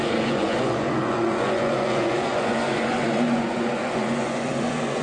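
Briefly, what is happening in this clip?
A field of IMCA Sport Mod race cars with V8 engines racing on a dirt oval, running loud and steady. The engine pitch rises and falls as cars pass.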